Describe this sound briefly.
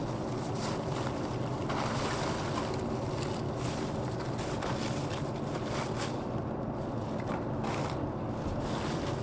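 Plastic carrier bags rustling and crinkling as gloved hands rummage through bagged rubbish in a wheelie bin, with a couple of sharp clicks. Under it runs a steady low rumble.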